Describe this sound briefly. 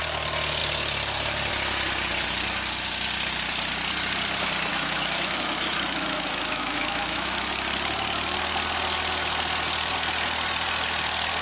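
Mahindra Yuvo 575 DI tractor's four-cylinder diesel engine running steadily under load while it drives a rear-mounted rotary tiller through the soil.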